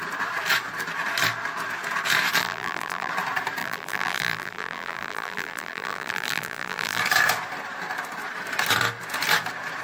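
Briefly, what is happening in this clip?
Glass marbles rolling around the inside of clear plastic funnel bowls of a marble run, a continuous rolling rumble with a ringing tone.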